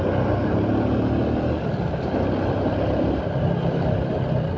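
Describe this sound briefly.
Motorcycle engine running with road noise while riding through slow, dense city traffic, heard from the rider's own bike.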